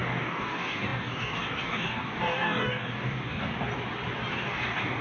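Steady road traffic noise with one short vehicle horn toot about two and a half seconds in.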